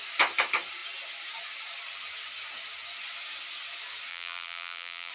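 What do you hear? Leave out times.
Chopped tomatoes sizzling in hot oil in an aluminium pressure cooker, with a steel spoon knocking and scraping against the pot as they are stirred.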